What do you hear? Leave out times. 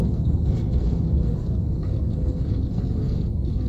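Car cabin road noise while driving on snow-covered streets: a steady low rumble of engine and tyres, heard from inside the car, with a few faint clicks.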